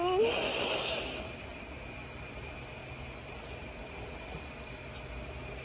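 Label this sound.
slap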